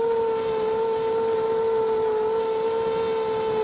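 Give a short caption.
ZMR250 250-size quadcopter's brushless motors and propellers whining steadily, heard close up from the camera on the quad's frame.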